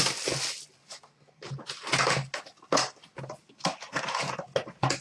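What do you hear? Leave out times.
A cardboard hobby box of trading-card packs being torn open, and the foil packs pulled out and set down on a glass counter. It comes as a run of short tearing, rustling and tapping sounds.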